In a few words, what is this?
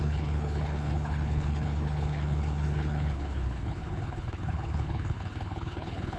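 tractor engine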